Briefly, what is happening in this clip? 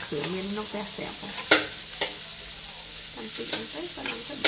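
Kitchen knife chopping green onions on a wooden cutting board.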